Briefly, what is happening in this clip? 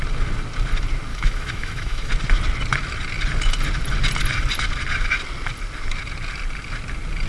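Mountain bike rolling along a dirt singletrack, with steady tyre noise and short rattles of the bike over bumps. Wind buffets the microphone.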